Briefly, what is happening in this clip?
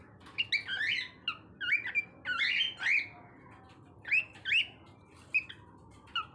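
Three-month-old cockatiel's first whistling attempts: a string of about a dozen short chirpy whistle notes, many sliding up or down in pitch.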